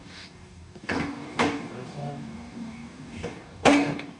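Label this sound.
tyre changer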